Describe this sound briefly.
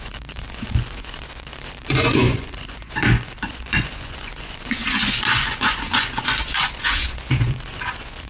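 Glass pan lid with a steel rim being lifted off a frying pan and set down: a string of sharp clinks, knocks and rattles.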